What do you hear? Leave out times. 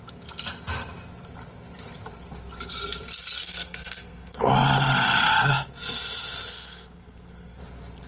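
Dishes and cutlery clinking lightly on a table.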